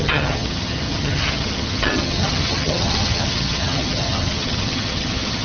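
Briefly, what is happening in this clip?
Fresh-ground beef burger patties frying with a steady sizzle on a Blackstone steel flat-top griddle.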